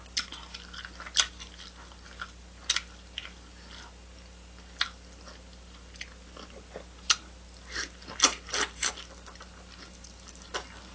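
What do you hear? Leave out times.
Close-miked eating of seafood: chewing and smacking, with scattered sharp clicks and cracks from the shells.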